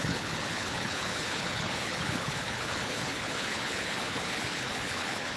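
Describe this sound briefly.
Steady hiss of heavy rain and running floodwater.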